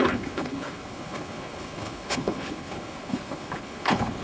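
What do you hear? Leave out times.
A door clicking open and shut, with a few faint knocks and a sharp latch click.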